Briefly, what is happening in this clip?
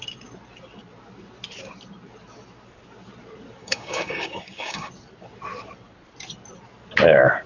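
Light, scattered clicks and scrapes of steel straightedges and wood veneer being handled and slid on a cutting mat.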